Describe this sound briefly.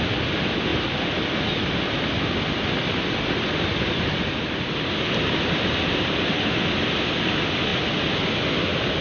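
Steady, loud rushing of river water pouring over a weir.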